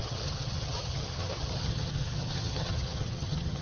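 Charcoal fire crackling and chili garlic butter sizzling on balut eggs grilling on a wire rack: a steady dense hiss dotted with small crackles, over a constant low rumble.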